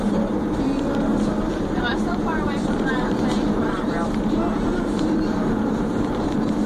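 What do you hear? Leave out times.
Steady road and engine noise inside a moving car's cabin.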